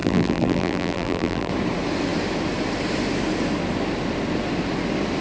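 Steady low rumble of a large passenger ferry under way, with the rush of the sea and wind on the microphone.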